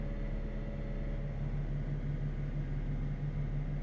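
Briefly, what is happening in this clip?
Tractor engine and PTO-driven Kuhn Primor straw chopper-bedder running steadily, heard from inside the tractor cab.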